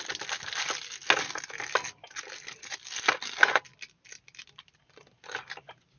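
Clear plastic bags crinkling and crackling as hands handle them. The crinkling is dense for the first four seconds, then comes in scattered crackles.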